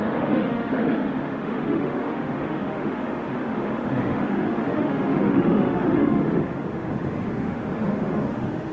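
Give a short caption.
Boeing 737-800's CFM56 jet engines at takeoff thrust.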